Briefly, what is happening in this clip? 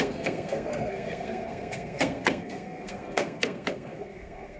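Irregular sharp knocks and clicks of kitchen work, such as a knife on a cutting board and utensils on trays, over a murmur of background voices.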